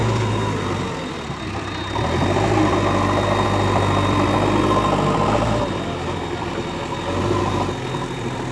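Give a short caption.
Diesel engine of a JCB 3DX backhoe loader running and revving up and down in spells as it digs and loads soil, with tractor engines idling alongside.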